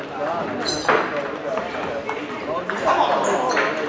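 Table tennis rally: the celluloid ball clicking off the paddles and the table in quick, irregular strokes, with short high squeaks about a second in and near the end, over chatter in a large hall.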